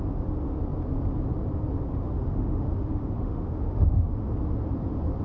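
Steady low rumble of road and engine noise inside a 2020 Toyota RAV4's cabin as it cruises on a highway, its 2.5-litre engine running at light load, with a slight bump about three and a half seconds in.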